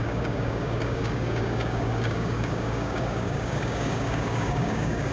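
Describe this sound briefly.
Large-scale garden-railway train running along its track, heard from on board: a steady rumble of wheels on the rails.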